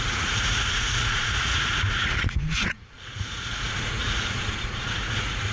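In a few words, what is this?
skiing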